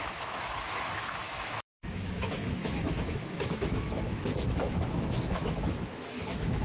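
Express passenger train running, heard from an open coach door: a steady rumble of wheels on the rails. The sound drops out for a moment a little over one and a half seconds in, then comes back with sharper clicks of the wheels over rail joints.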